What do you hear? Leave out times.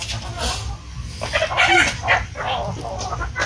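Chickens clucking in the background, a run of short repeated calls.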